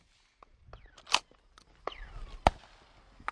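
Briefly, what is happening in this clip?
12-gauge shotgun fire: many sharp shots of varying loudness across the field, some faint and distant.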